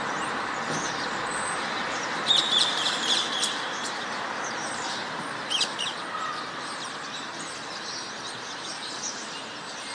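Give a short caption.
Many small birds chirping.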